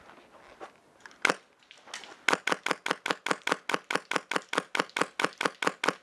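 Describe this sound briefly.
Airsoft electric gun (AEG) firing.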